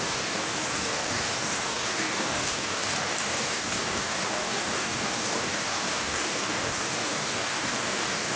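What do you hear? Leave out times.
Steady rain falling: an even hiss, with faint ticks of single drops.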